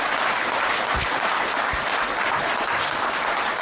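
Audience applauding, a dense steady patter of many hands clapping, with a single knock about a second in.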